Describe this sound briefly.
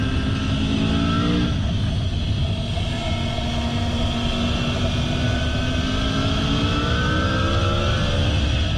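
Sport motorcycle engine pulling hard, its pitch climbing as the rider accelerates out of the bends and dropping sharply at gear changes or throttle-off, several times over. A steady low rumble of wind on the microphone runs underneath.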